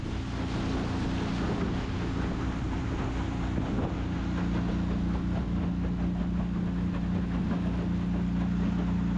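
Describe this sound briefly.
The motor of a 1957 Cadillac boat running at a steady cruising speed, with the hiss of water and wind over it.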